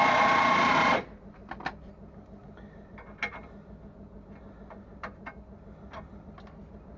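A high-pitched motor whine that dips and rises in pitch and cuts off suddenly under one and a half seconds in. It is followed by a quiet stretch with a few light metallic clicks and clinks.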